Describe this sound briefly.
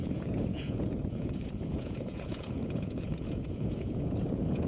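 Downhill mountain bike ridden fast over a rough dirt and gravel trail: a steady low rush of wind on the microphone and tyre rumble, with scattered knocks and rattles from the bike.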